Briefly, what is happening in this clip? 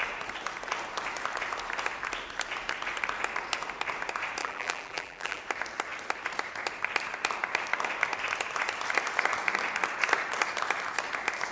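Audience applauding in a concert hall.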